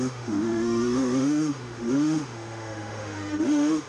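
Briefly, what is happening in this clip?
Small two-stroke KTM dirt bike engine ticking over.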